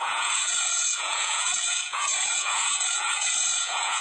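Recorded anteater call: a loud, continuous, noisy vocalisation with a brief dip near the middle.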